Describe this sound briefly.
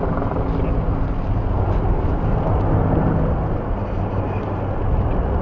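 Steady engine drone under a loud rushing noise.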